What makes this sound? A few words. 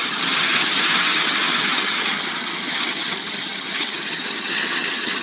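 firework fountain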